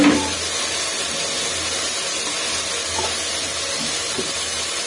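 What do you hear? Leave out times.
Fried onions and tomatoes sizzling steadily in a pressure-cooker pot with soaked horse gram just added.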